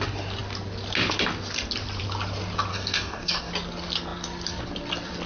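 Close-up eating sounds of people chewing fried chicken and rice: scattered wet mouth clicks and lip smacks, with one sharper, louder click about a second in.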